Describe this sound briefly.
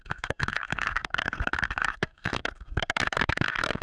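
GoPro action camera being jolted hard along a rough forest trail: a dense, irregular clatter of knocks and rattles over a steady rushing noise.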